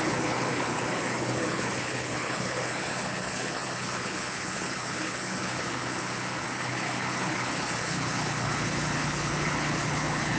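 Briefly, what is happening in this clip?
Wood-Mizer portable band sawmill running steadily, its engine driving the bandsaw blade through a cedar cant.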